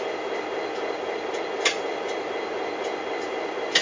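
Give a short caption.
Heavy engineering machinery running with a steady drone, broken by four sharp knocks.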